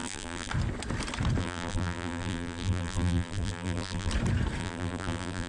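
Mountain bike riding over a bumpy dirt singletrack: tyres rolling on the ground while the chain and frame rattle, giving many sharp clicks, under an uneven low rumble.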